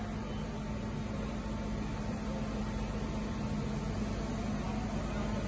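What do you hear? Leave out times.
VDF Boehringer VDF250C CNC lathe running and machining a part behind its closed enclosure window: a steady mechanical hum with a constant low tone under a hiss, growing slowly louder.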